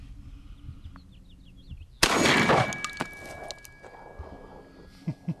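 A single shot from a Beretta 1301 Tactical 12-gauge semi-automatic shotgun about two seconds in, followed by a thin ringing tone that hangs for a few seconds. A few soft knocks come near the end.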